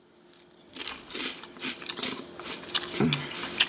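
Crunchy chicken-flavoured Cheetos being bitten and chewed up close, a quick run of crisp crunches starting about a second in.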